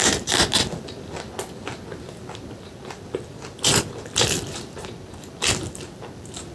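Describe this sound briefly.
Close-up mouth sounds of a person eating biryani and raw green chillies: crisp crunching and chewing.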